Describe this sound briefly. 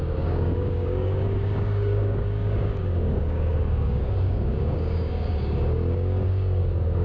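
Side-by-side UTV engine running under load over sand dunes, its pitch rising and falling with the throttle several times over a steady low drone.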